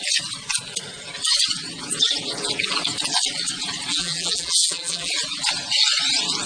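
Wet smacking and crackling of mud and water as muddy hands handle a freshly caught octopus, in irregular bursts with a sharp click near the end.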